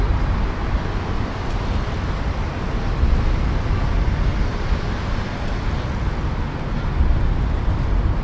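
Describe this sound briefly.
City street traffic: a steady noise of passing cars that turns louder and heavier.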